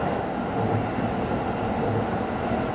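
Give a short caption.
Tsukuba Express electric commuter train running at speed, heard from inside the car: a loud, steady rumble and rush with a high whine that dips slightly in pitch now and then.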